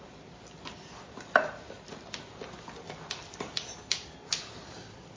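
A spoon clicking and scraping against a ceramic mixing bowl while stirring thick muffin batter, in a few irregular knocks. The loudest knock comes about one and a half seconds in, with a brief ring.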